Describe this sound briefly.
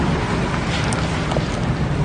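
Pot of water at a rolling boil under a steady low rumble.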